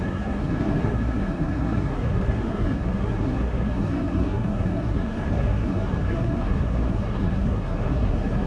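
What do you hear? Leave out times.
Helicopter in flight, heard from inside the cabin: a loud, steady drone with a fast low beating from the rotor and thin, constant whining tones above it.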